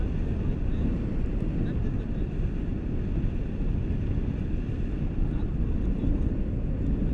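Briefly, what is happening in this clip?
Steady wind noise on the microphone from the airflow of a tandem paraglider in flight, a loud rumble with no breaks.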